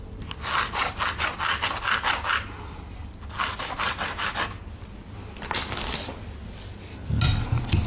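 Pencil scratching across a spiral notepad in quick back-and-forth strokes, about four a second: one run of about two seconds, then a shorter one. A single sharp click follows a second later.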